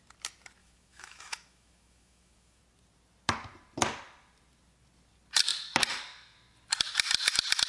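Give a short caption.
A Bulgarian Makarov pistol being worked by hand: a dozen or so sharp metallic clacks and snaps in short groups, as the slide is pulled back and let snap forward and the parts are cycled.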